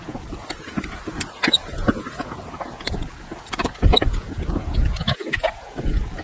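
Scattered light metallic clicks and taps of a PTO driveline universal joint's yoke and cross being handled and fitted at a brush hog gearbox, with a heavier knock about three and a half seconds in.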